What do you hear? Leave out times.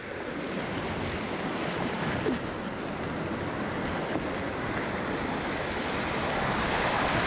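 Whitewater of a small upland river in spate rushing and churning around a kayak running its rapids, with wind buffeting the microphone.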